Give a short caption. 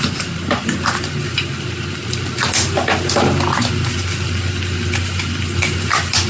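Metal spoon scraping and clicking against a pot while stirring curry paste frying with a sizzle.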